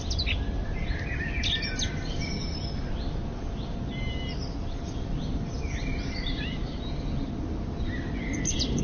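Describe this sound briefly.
Many songbirds chirping and singing over a low rumble and a faint steady tone.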